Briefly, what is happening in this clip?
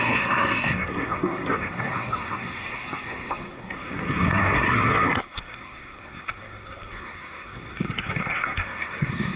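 Scuba diver breathing through a regulator underwater.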